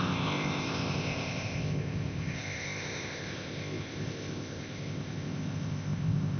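A motor vehicle engine running nearby with a steady low drone.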